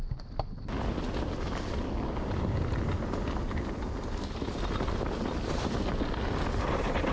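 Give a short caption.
Mountain bike riding fast down a rocky, leaf-covered dirt trail: wind buffeting the camera microphone over the crunch and rattle of tyres on stones and the bike shaking over bumps.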